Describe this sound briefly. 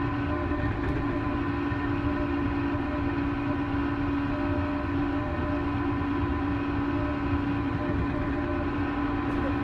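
Tokyo Metro 03 series chopper-control subway car running, heard from inside the motor car.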